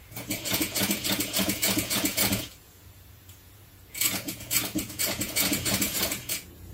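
Juki sewing machine topstitching through two layers of cotton fabric: two runs of rapid, even needle strokes, about two and a half seconds each, with a pause of about a second and a half between them.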